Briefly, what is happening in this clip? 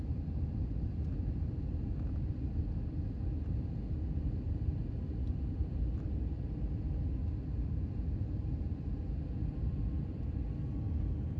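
Jet airliner cabin noise heard from a window seat: a steady, low engine and airflow rumble with a faint whine that drifts slowly in pitch.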